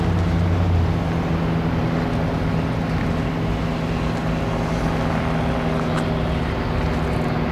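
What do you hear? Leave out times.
An engine running steadily at a constant speed, with a steady hum.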